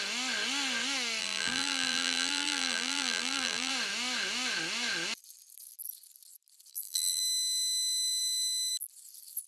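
Electric die grinder with a carbide burr cutting into an aluminium cylinder head's combustion chamber. The motor's whine wavers up and down in pitch as the burr is pressed and eased against the metal. It stops abruptly about halfway through, and near the end a steady high whine sounds for about two seconds.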